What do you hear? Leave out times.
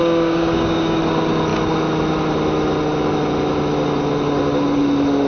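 BMW K1200R's inline four-cylinder engine and exhaust under way.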